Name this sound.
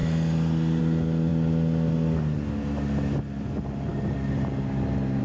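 outboard motor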